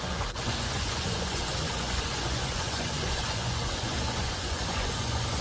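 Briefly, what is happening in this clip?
Creek water running steadily, trickling and splashing where it spills over a concrete wall into the pool.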